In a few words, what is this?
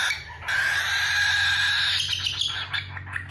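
cockatiel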